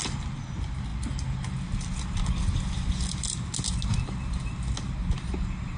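Wrapper layers of an LOL Surprise ball being peeled and crinkled off by hand, heard as a few short rustles and clicks over a steady low rumble.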